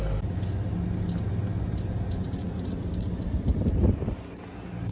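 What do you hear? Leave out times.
Farm truck engine running as the truck is driven, a steady low drone.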